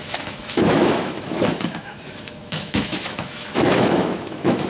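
Thuds and scuffs of wrestlers' feet and bodies on padded mats during an inside-trip takedown, with a heavy thud about three and a half seconds in as one is driven down onto a crash pad.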